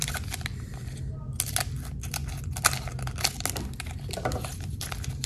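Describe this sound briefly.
A foil trading-card pack wrapper crinkling and tearing open, with scattered sharp crackles as the wrapper and cards are handled.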